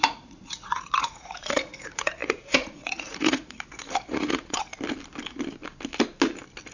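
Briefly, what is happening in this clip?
Ice being bitten and chewed close to the microphone: a clear ice cube and white chunks of ice crunch and crack in quick succession.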